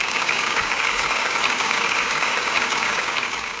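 Crowd applause: dense, steady clapping that starts abruptly and tails off near the end.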